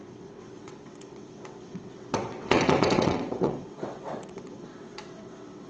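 Handling noise from a screwdriver and an upturned plastic computer keyboard: a few light clicks and taps, with one loud burst of rattling about two seconds in that lasts about a second. A steady low hum runs underneath.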